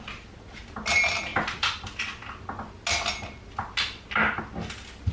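Ice cubes dropping into a cup: several separate sharp clinks, each with a short ring.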